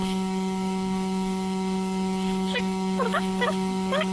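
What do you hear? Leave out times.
Steady electrical mains hum in the recording.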